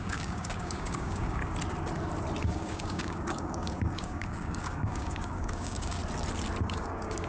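Bread dough being kneaded by hand in a plastic basin, with four dull thumps a second or two apart as it is pressed down, over steady background noise.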